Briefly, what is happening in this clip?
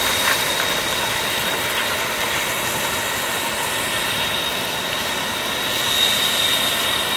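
A 2002 Dodge Stratus sedan driving slowly on concrete: engine running at low speed with tyre noise, and a steady high-pitched tone in the background.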